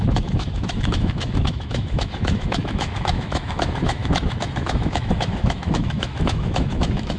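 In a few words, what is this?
horse hooves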